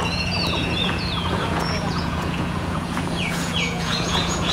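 Small birds chirping, a scatter of short high calls and quick pitch glides that grow busier in the second half, over a faint steady low hum. A sharp click sounds right at the start.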